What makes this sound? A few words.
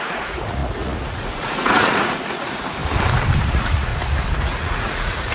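skis on snow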